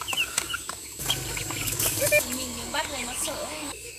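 Chickens clucking and calling, with short high chirps in the first second.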